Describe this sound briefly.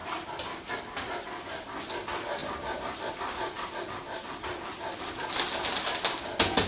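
A cat purring steadily, with small rustles and clicks throughout.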